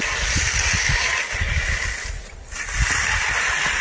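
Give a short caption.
Magnesium concrete floats, hand-held and on a long pole, scraping and swishing across the wet surface of a firming concrete slab, working out the bull float lines before stamping. The scraping goes on steadily with uneven strokes.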